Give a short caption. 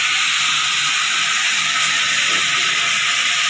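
Aluminium pressure cooker on a gas stove venting steam through its weight valve with a steady hiss, a sign the cooker is up to pressure.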